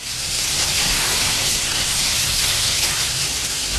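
A water jet from a hose spraying and splashing onto a barge's planked deck, a steady hiss of spray, with a low steady hum underneath.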